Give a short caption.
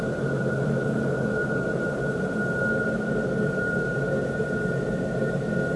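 A steady, noisy drone with a thin high tone held above it.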